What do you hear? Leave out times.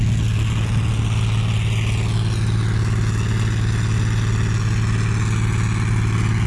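Zmaj 161 combine harvester running steadily at working speed: a constant low hum from its engine and threshing gear, with a fainter higher whine that wavers in pitch over it.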